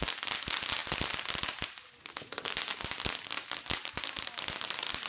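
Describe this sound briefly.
Ground-level fireworks going off in a dense, continuous run of rapid firecracker pops and crackles, starting suddenly.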